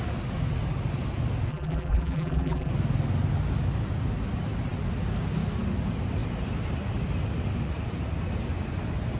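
City road traffic: a steady rumble of cars and other vehicles passing on a busy street.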